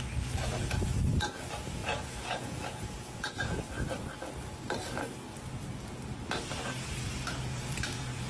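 Metal spatula scraping and knocking against a metal wok while stir-frying pieces of textured soy protein, with irregular sharp clinks and a light sizzle. A steady low hum runs underneath.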